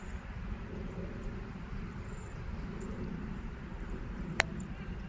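Low rumble of wind on the microphone, with faint short high bird chirps now and then and one sharp click about four and a half seconds in.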